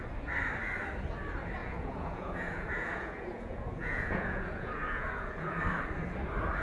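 Birds calling over and over, short harsh calls in quick irregular succession, over a low steady rumble.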